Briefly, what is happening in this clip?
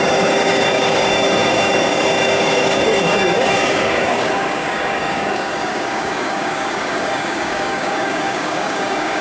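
Built-in electric pump of a Bestway queen-size air mattress running steadily as it inflates the mattress, a loud whirring hum with a constant pitch.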